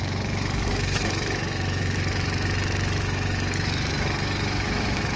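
Small 50 cc scooter engine running steadily, a new engine still in its break-in period.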